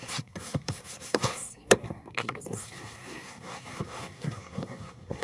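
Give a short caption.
A stiff-bristled hand scrub brush scrubbing minivan plastic floor trim and carpet in rapid back-and-forth strokes, mixed with a cloth rubbing over the plastic.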